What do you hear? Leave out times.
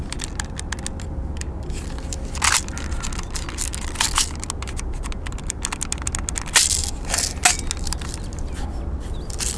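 Toystar Colt M1911A1 toy airsoft pistol being handled and worked.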